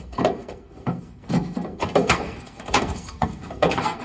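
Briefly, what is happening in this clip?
Irregular knocks, clicks and scraping as rock-hard rubber window seal on a 1963 Ford Falcon's rear window is picked and broken away from the inside with hands and a hand tool, with an occasional sharper knock.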